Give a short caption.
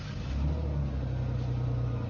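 Two clicks.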